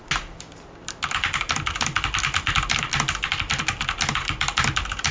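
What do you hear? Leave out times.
Deepcool KB500 mechanical keyboard.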